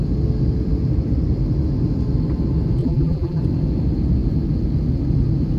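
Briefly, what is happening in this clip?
Airbus A321 cabin noise on approach: a steady low rumble of engines and airflow.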